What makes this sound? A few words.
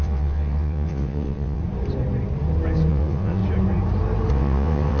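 bus engine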